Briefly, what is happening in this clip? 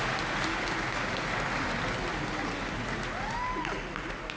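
Audience applauding a curtain call.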